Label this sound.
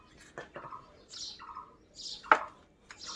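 knife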